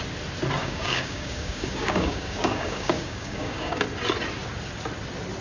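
Chicken pieces sizzling in a large kadai while a long metal ladle stirs them, scraping and knocking against the pan a dozen or so times at uneven intervals.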